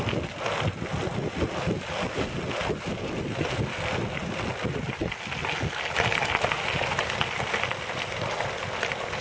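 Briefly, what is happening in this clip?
Tyres of a recumbent quad bike rolling over a gravel forest road: a steady rough noise full of small crackles, mixed with wind buffeting the microphone.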